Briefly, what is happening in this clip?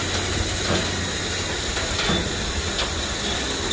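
An old car being loaded up the steel ramps of a car trailer.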